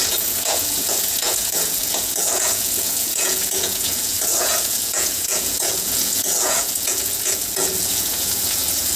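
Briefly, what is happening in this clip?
Chopped onions sizzling in hot oil in a metal kadai.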